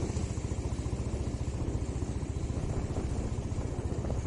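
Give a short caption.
Motorcycle engine running under way.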